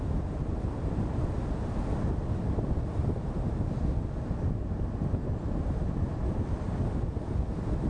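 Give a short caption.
Loud, steady wind buffeting on the microphone of an action camera mounted on the front of a motorcycle at riding speed.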